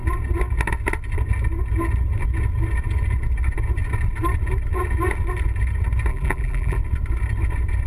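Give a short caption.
Wind rumble on a camera microphone and the rattle of an off-road wheelchair rolling down a rough dirt and gravel track: a steady low rumble with many small knocks and clatters.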